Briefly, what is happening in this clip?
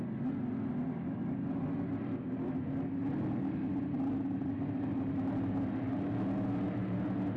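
Grand Prix hydroplane racing boats' engines running at racing speed, several boats heard together as a loud, steady drone.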